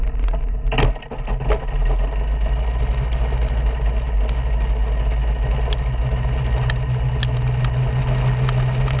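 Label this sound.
kart engine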